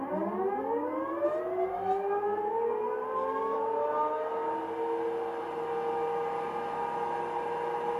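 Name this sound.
model locomotive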